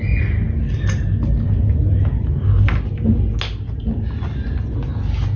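Close-miked eating sounds of rice and pork curry eaten by hand: chewing and wet mouth noises with a few sharp smacks, the loudest nearly three and a half seconds in.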